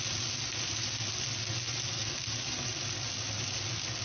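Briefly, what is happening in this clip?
Shami kababs sizzling as they shallow-fry in oil on an iron tawa.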